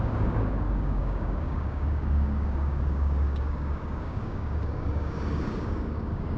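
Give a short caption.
Steady low rumble of vehicle traffic on a city street.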